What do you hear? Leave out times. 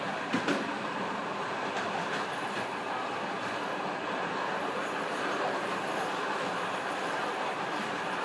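Steady rolling rumble and hiss of a passenger train heard from inside its rear end.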